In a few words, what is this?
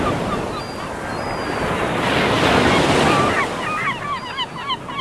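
geese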